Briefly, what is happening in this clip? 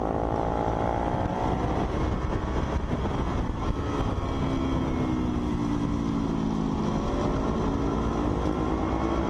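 Motorcycle engine under hard riding, its pitch climbing under acceleration and dropping back as the throttle closes, several times over, with heavy wind rush on the microphone.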